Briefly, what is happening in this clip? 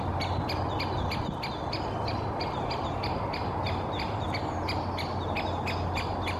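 Great spotted woodpecker calling incessantly.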